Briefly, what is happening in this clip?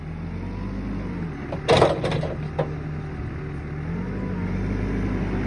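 Backhoe loader's diesel engine working under load in deep mud, its pitch rising and falling as it revs.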